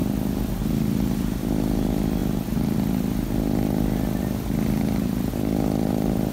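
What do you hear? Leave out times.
Tabby cat purring steadily, close to the microphone.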